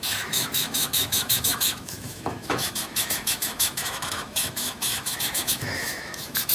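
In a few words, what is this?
marker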